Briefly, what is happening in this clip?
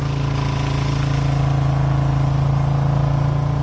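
Engine running steadily at an even speed, a loud constant low drone.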